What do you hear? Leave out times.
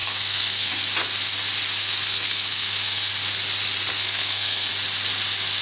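Thin beef steaks searing in a very hot frying pan: a loud, steady sizzle that keeps up without a break.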